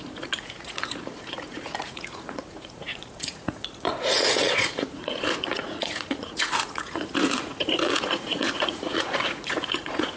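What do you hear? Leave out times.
Close-miked chewing and crunching of a spicy papaya salad with crispy chili chips and fried chicken skin, wet chewing broken by a few louder crunchy bites.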